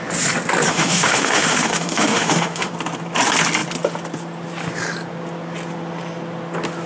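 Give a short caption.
Clatter of small hard plastic drainage pieces rattling and tumbling inside a car.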